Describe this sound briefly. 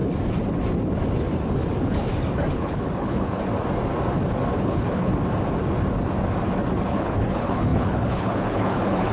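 Tatra tram running along the track, heard from on board: a steady rumble.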